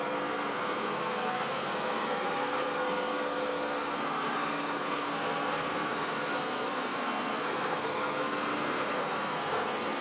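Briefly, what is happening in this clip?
Excavator's diesel engine running steadily.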